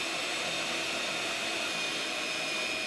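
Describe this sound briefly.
Electric hand mixer running, its beaters whipping heavy cream in a bowl.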